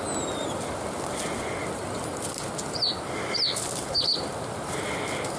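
Small songbirds calling: three short, high chirps, each sliding down in pitch, come in quick succession past the middle, after a faint thin whistle near the start, over a faint steady outdoor hiss.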